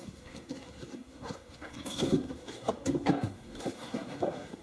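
Plywood drawer box pieces being handled and dry-fitted on a wooden workbench. The sides are pushed onto a quarter-inch plywood bottom seated in their dados, giving a series of irregular light wooden knocks and rubs, loudest about one and a half to three seconds in.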